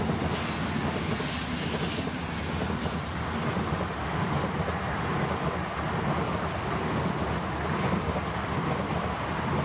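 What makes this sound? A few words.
train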